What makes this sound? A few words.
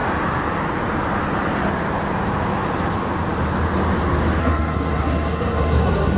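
diesel locomotive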